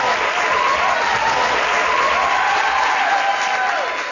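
Live audience applauding and cheering, with high whoops rising and falling over the clapping; it begins to fade near the end.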